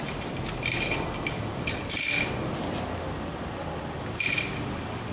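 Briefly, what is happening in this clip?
About five short metallic clinks.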